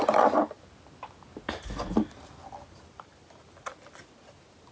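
Handling sounds of a paper coffee cup: a short rustle and clatter at the start, a soft thump about two seconds in, then a few faint clicks as the cup is lifted and drunk from.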